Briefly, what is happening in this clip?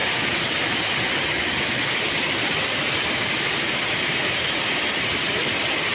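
Flash-flood water rushing and churning in a fast, muddy torrent: a steady, unbroken rushing noise.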